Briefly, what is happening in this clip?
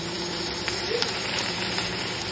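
A steady low mechanical hum over an even hiss, as chicken pieces cook on a wire grill over a charcoal clay stove.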